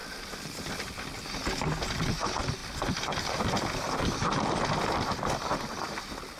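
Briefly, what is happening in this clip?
Mountain bike being ridden on a trail: wind rushes on the microphone while the bike rattles and knocks over the rough ground.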